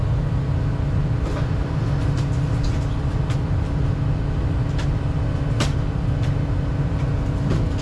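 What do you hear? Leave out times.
Excavator's diesel engine running steadily under load.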